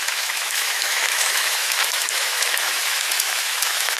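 Rain falling on the leaves of the woodland canopy: a steady, even patter with scattered single drops ticking through it.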